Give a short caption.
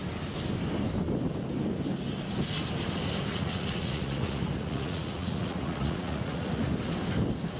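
Container wagons of an intermodal freight train rolling past close by: a steady heavy rumble with the clickety-clack of wheels over rail joints.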